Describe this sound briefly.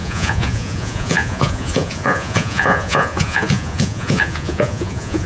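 Wooden pestle pounding chillies, garlic and shallots in a wooden mortar.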